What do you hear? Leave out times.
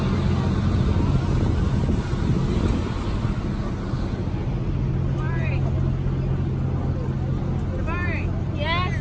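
Steady low drone of a harbour ferry's engines heard from the open deck, with a constant rush of wind and water.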